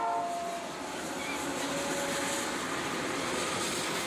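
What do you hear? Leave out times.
A diesel freight locomotive's multi-chime air horn.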